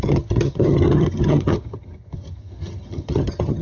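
Cardboard box being ripped open: loud tearing and scraping of cardboard for the first couple of seconds, then scattered crackles and a second, shorter burst of tearing near the end.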